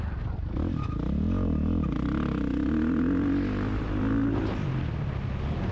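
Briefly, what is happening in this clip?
Motocross bike engine heard close up from an onboard GoPro during a race, revving up and down repeatedly.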